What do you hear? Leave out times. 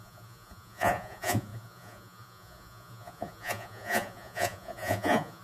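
Chef's knife chopping carrot on a wooden cutting board: single chops with pauses between them.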